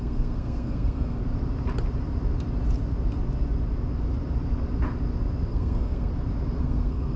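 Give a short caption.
Steady low mechanical hum of commercial kitchen equipment, with a few scattered knocks and clatters of kitchenware being handled.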